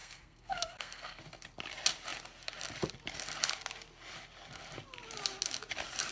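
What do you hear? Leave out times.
Sliced apples being tossed by hand in a plastic mixing bowl: a busy run of small clicks and rustles as the slices rub against the plastic.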